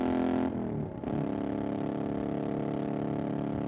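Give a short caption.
Triumph Bonneville Scrambler 900's 900cc parallel-twin engine running through aftermarket "VW pipes" exhaust while riding.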